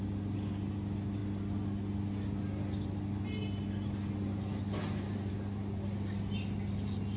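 Steady low machine hum with several even tones, with faint clatter over it and a short sharp click about four and a half seconds in.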